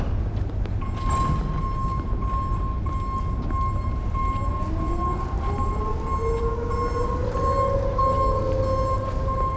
Brussels National Airport, just before flying with delay to Lyon.
à laéroport de Zaventem, avant de prendre mon vol qui avait du retard.
Steenokkerzeel, Belgium, 8 November